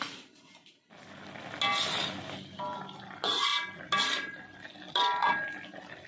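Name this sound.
spatula and wok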